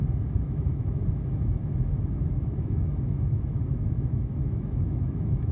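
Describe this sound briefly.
Jet airliner's engines at takeoff thrust heard from inside the cabin: a loud, steady, low rumble through the takeoff roll, liftoff and initial climb.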